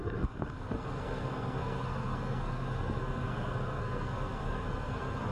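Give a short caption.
Steady drone of a jump plane's engine heard from inside the cabin during the climb.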